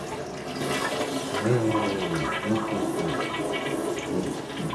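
Tank toilet flushing after its handle is pressed: water rushes through the bowl with a gurgle, swelling about a second in and running on steadily.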